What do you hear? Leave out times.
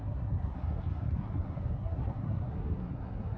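Wind buffeting the microphone.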